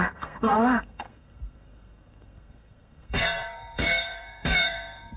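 A metal bell struck three times, about two-thirds of a second apart, each strike ringing and fading, after a brief voice at the start.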